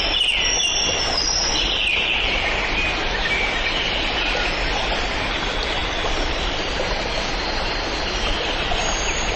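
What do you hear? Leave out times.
Songbirds chirping and trilling in short bursts over a steady background hiss.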